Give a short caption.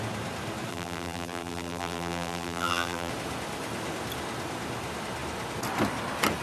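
Steady parking-lot traffic noise.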